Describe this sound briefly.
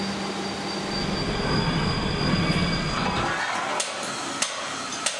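Angle grinder grinding cast-iron pump castings.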